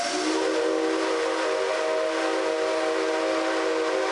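Whistle of the C57 steam locomotive, sounding one long blast of several tones held together as a chord. It starts with a short upward slide and then holds steady.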